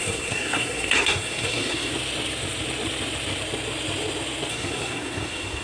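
Samosas deep-frying in hot oil in a pan, a steady sizzle, with a few sharp clicks of metal tongs about half a second in.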